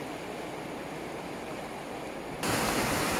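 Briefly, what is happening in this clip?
Rushing water of a shallow, rocky river running over riffles.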